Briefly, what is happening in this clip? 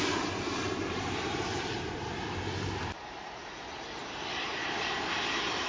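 NC-212-400 twin-turboprop taking off and passing overhead.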